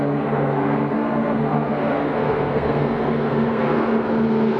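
Formation of nine Pilatus PC-7 turboprop trainers flying overhead: a steady propeller and engine drone with several held tones, one more tone joining about three seconds in.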